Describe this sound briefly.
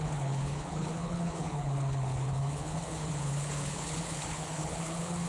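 Diesel-electric locomotive approaching slowly, its diesel engine running with a steady low drone that shifts slightly in pitch.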